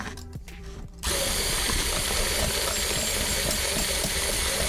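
Handheld electric mixer with a whisk attachment switched on about a second in and running steadily at speed, mixing slime.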